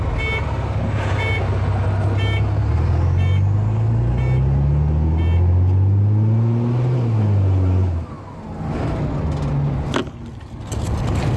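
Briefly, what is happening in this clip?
Cummins 6.7-litre diesel in an Optare Solo minibus, running loud because the pipe from the turbo to the back box has fallen off. Its pitch climbs and drops back several times as the bus pulls away and accelerates.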